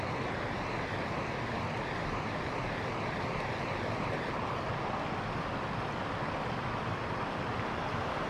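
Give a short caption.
Steady rush of a mountain creek's flowing water.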